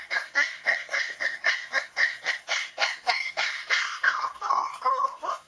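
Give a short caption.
A 20-day-old Newfoundland puppy making a noisy protest.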